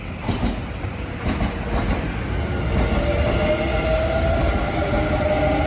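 Kintetsu Series 50000 Shimakaze electric express train pulling out past the platform. Its wheels clack over rail joints in the first two seconds, then a rising whine builds as it gathers speed.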